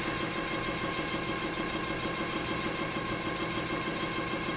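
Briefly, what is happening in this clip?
Combustion-engine air compressor running steadily at a constant pace: a continuous mechanical drone with a fast, even pulse underneath.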